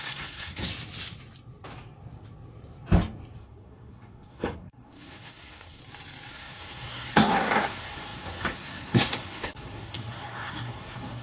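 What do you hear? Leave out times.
White wine sizzling and simmering in the hot frying pan used to sear the beef, deglazing and reducing.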